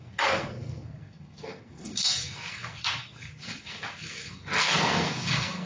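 A few light knocks, then an aluminium sliding window panel running along its track with a long scraping rumble, stopping with a sharp knock against the frame.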